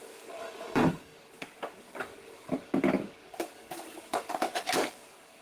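A series of clunks and knocks as the Vitamix's plastic blender container is handled and things are set down on the kitchen counter. The loudest comes about half a second in, with several lighter knocks after it. A faint steady hum runs underneath.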